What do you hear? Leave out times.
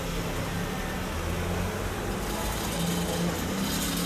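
Steady low rumble of street traffic, a road vehicle's engine humming close by.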